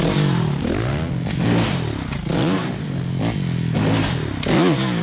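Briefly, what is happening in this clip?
Dirt bike engine revving hard, its pitch rising and falling as the throttle is opened and closed through the ramp run-up and jump.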